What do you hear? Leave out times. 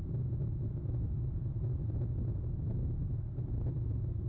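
A steady low rumble with no distinct sounds standing out of it.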